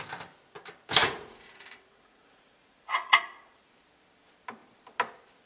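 Microwave oven door opened with a latch clunk about half a second in, then a few clicks and knocks as the incandescent light bulb is handled and lifted out.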